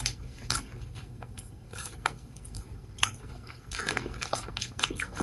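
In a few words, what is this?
chewing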